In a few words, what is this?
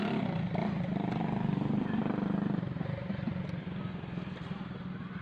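motorcycle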